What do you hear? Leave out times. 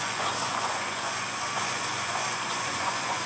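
Small battery motor of a rechargeable portable blender bottle running steadily, its blades churning banana, milk and sugar into a shake.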